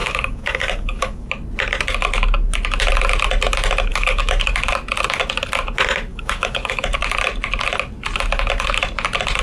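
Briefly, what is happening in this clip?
Steady, fast typing on an Idobao ID80 mechanical keyboard with lubed Kiwi tactile switches, HK Gaming keycaps and Durock stabilizers, without plate foam.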